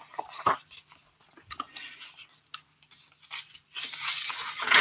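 Paper and a book being handled close to the microphone: scattered crackles and small taps, then about a second of paper rustling near the end.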